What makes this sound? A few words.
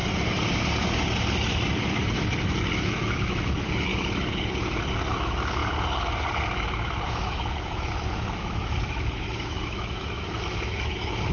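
diesel locomotive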